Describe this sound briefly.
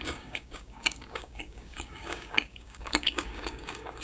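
Crisp, flaky kouign-amann pastry being bitten and chewed close to the microphone. Its caramelised, laminated layers give many sharp, irregular crunches and crackles.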